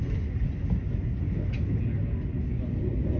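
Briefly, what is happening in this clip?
Electric train running slowly on its rails, heard from behind the driver's cab: a steady low rumble with occasional sharp clicks and knocks from the wheels and track.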